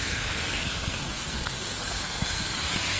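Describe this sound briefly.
Steady rain falling.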